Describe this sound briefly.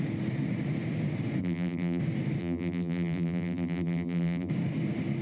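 Cabin noise of a Boeing 777-300ER climbing after takeoff, heard from a window seat beside the wing: a steady loud rush of airflow and drone from its GE90-115B turbofan engines.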